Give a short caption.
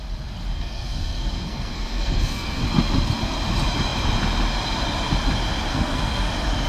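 British Rail Class 165 diesel multiple unit arriving at the platform: diesel engine and wheel rumble growing louder as it approaches and runs alongside.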